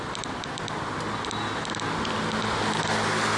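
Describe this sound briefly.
A short vehicle horn toot.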